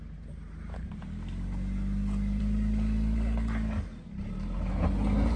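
Honda Stepwgn minivan's engine working hard on a steep climb, growing louder over a few seconds, easing off sharply about three and a half seconds in, then building again.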